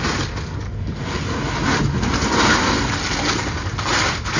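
Packaging rustling and crinkling as clothing is handled and pulled out of it, busier and louder from about halfway through.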